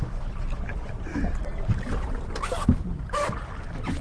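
Steady low wind and water rumble aboard a small fishing boat at sea, broken by a few short knocks and swishes.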